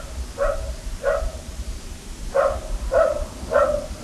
Soundscapes > Nature
dogs barking at night
one, then two, then several dogs are barking faraway by night.